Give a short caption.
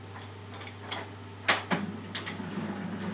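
Irregular metal clinks and knocks of steel parts and tools being handled on a milling machine's table, over a steady low hum.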